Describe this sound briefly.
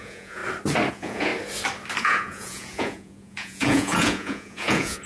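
Irregular knocks and bumps of housework: wooden-framed chairs being shifted on a parquet floor and a broom knocking and scraping as it sweeps. About ten sharp knocks come at uneven intervals, with a faint scraping between them.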